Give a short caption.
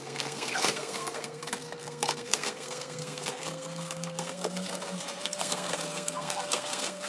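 Crinkling and rustling of a parcel's packaging being handled and pulled at by hand, a dense run of irregular crackles and clicks.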